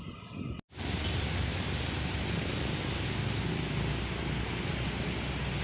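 Steady rumble and hiss of road traffic, cutting in after a brief break about half a second in.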